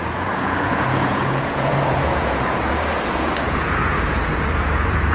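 City street traffic with a vehicle engine running steadily, a constant low drone under a haze of road noise, and a single brief click about three and a half seconds in.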